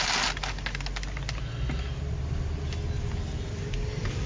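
2009 Mercedes-Benz SL550's V8 engine and road noise heard from inside the cabin while driving: a steady low rumble, with a faint tone rising slowly in the second half. A short burst of noise comes right at the start.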